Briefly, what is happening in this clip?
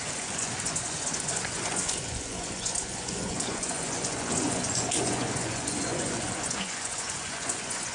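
Steady rain falling, with many small drop hits ticking through the hiss.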